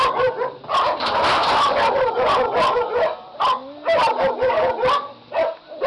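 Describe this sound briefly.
Dogs barking loudly and repeatedly in quick, overlapping barks, starting suddenly and going on with only short pauses.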